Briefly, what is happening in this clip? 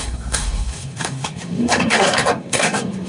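A quiet room with a scatter of faint clicks and knocks, from someone handling things while fetching a pair of pliers.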